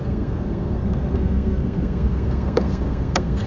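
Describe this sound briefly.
Small FPV cinewhoop quadcopter (GEPRC CineLog 35) with ducted propellers, its motors whining.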